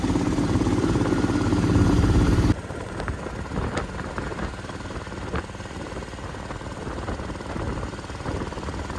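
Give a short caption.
Auto-rickshaw engine running on the move, a steady low hum with road noise.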